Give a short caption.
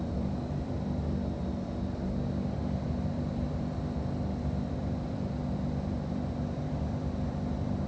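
Steady hum inside a stationary Kawasaki Heavy Industries C151 metro train with its doors closed: the onboard equipment running evenly, with several low and middle held tones and a faint high whine.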